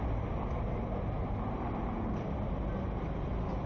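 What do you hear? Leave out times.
Steady city street traffic noise: a low rumble with an engine hum held for most of the clip, and people's voices around.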